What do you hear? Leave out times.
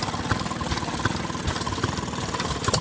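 1920 Economy Model E 1½ hp single-cylinder hit-and-miss gas engine running under its flyball governor.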